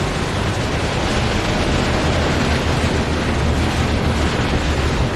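Airbus A320's jet engines running at taxi power: a steady rushing noise with a low rumble underneath.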